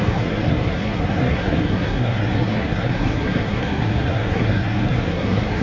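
Air-conditioning air handler's blower fan running, a loud steady deep whoosh heard close up, the unit running again with power restored.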